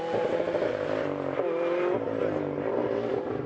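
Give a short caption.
Rally car engine revving hard as the car drives the stage, its pitch climbing and dropping several times with the gear changes.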